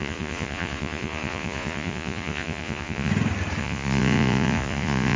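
A motor scooter's small engine putters at a fast, even beat. From about halfway through it is revved in repeated bursts of under a second each, while the scooter is stuck in deep mud.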